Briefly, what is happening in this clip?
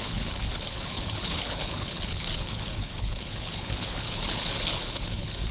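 Heavy rain falling on a moving car's roof and windshield, a steady loud hiss heard from inside the cabin over the low rumble of the car and its tyres on the wet road.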